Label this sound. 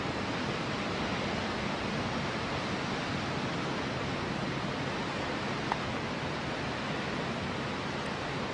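noise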